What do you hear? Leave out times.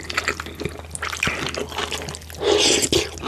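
Close-miked chewing and wet mouth sounds.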